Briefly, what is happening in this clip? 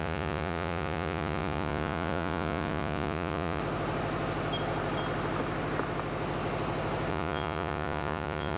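Haas VF-2 CNC vertical mill running.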